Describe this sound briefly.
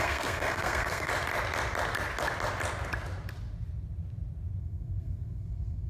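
Audience applauding.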